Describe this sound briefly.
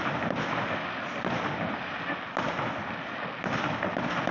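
Aerial fireworks going off in a steady stream of pops and crackle with many sharp bangs.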